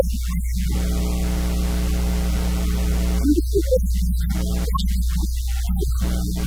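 Steady low electrical mains hum at near-silent level, with a faint, indistinct snatch of a man's voice about halfway through.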